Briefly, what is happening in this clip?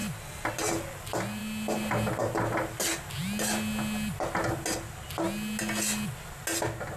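A spatula scraping and clinking against the pan as spiced green chickpeas are stirred, in many short irregular strokes.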